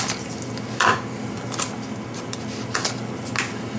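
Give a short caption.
Scattered crinkles and clicks from handling a freshly slit-open MRE foil retort pouch.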